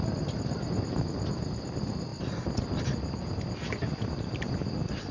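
Steady high-pitched insect chirping, with a fast pulsing trill above it, over a low background rumble and a few faint clicks.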